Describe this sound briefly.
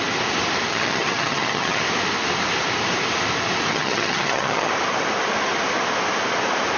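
Swollen mountain stream in spate after a thunderstorm, whitewater rushing over and around boulders in a steady, dense rush of water noise.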